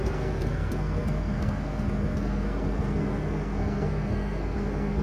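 Volvo Penta TAD532GE four-cylinder turbo-diesel generator engine running steadily at constant speed, heard up close.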